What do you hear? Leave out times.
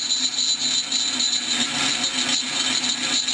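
Craftsman 100 belt-driven drill press running with a twist bit cutting into a steel bar.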